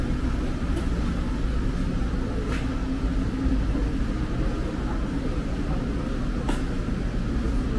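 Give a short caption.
City street ambience: a steady low rumble of passing traffic.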